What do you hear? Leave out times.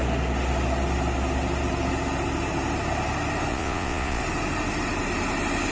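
Heavily loaded diesel truck engine running under load as the truck climbs a steep grade slowly.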